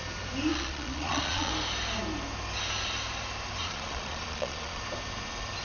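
Electric train standing at a station platform: a steady low hum, broken by a few short bursts of hiss. Faint voices can be heard early on.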